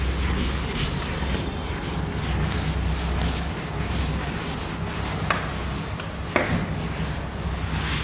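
Handwriting strokes, a steady series of scratchy rubbing strokes as words are written out, with two light taps about five and six seconds in.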